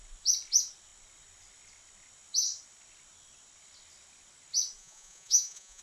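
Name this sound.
birds and insects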